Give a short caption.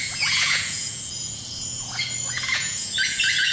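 Forest ambience.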